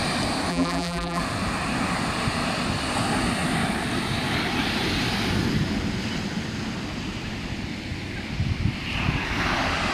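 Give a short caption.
Airliner engines rushing and rumbling steadily as a plane passes low over the beach near the airport, with surf and wind beneath.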